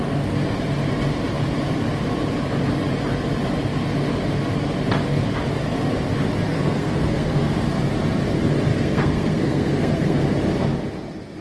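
Indesit IDC8T3B condenser tumble dryer running its cooldown phase, the drum and fan motor turning steadily with a few light ticks. Near the end the motor cuts out and the noise drops sharply to a faint hum.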